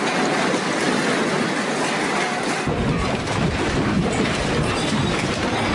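A building shaking in a strong earthquake: a dense, continuous rattling and clattering of furniture and fittings, with a deep rumble joining about three seconds in.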